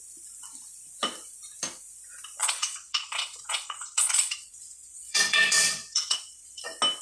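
A stainless-steel slotted spoon scraping and clinking against a metal kadhai as a thick rice-flour dough is stirred. The strokes come in irregular bursts, starting about a second in and loudest about two-thirds of the way through.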